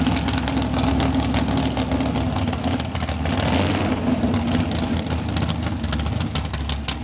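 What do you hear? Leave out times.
Front-engine dragster's blown V8 running loud and lumpy through its open headers as the car creeps along at low speed. The engine speed rises slightly now and then.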